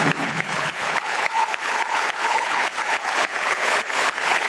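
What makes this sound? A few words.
audience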